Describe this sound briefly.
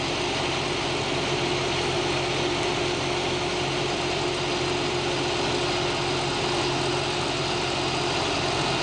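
Rail grinder's diesel engines idling steadily while the machine stands still: a loud, constant engine drone with a steady hum over it.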